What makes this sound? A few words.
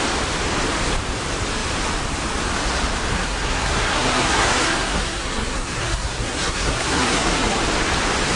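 ocean waves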